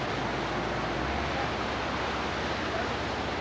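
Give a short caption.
Churning wash of the PT50 hydrofoil passing close alongside, a steady rush of water, with a low steady drone of its engines underneath.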